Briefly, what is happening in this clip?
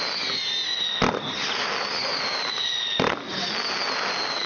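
Aerial firework shells bursting in a professional display.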